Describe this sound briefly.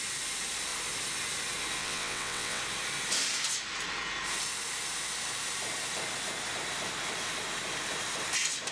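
Fiber laser cutting machine cutting sheet metal.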